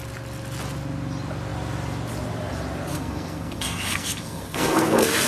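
Thin plastic bag around a foam takeaway food box crinkling for about a second as the box is set down and dogs push their noses into it, over a low steady hum.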